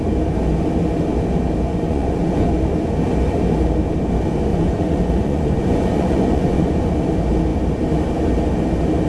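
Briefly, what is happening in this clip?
Pilatus PC-12's single Pratt & Whitney PT6A turboprop engine running steadily at taxi power, heard from inside the passenger cabin: an even drone with a faint steady high whine.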